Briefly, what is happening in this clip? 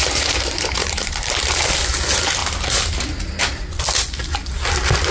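Plastic packaging crinkling and rustling as it is handled.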